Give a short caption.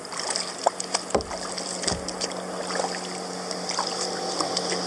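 Kayak paddling: paddle blades dipping and dripping, water splashing and lapping at the hull, with many small clicks and splashes.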